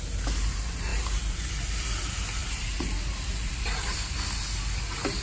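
Chops sizzling on a Blackstone flat-top griddle, a steady hiss of frying meat and fat as they are turned with metal tongs, with a few faint ticks through it.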